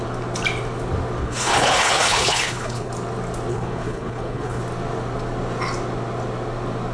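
Bathwater in a bathtub splashing and pouring for about a second, about two seconds in, with a few light splashes after, over a steady low hum.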